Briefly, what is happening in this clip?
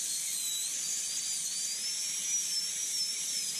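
Pneumatic air scribe working the rock off an ammonite.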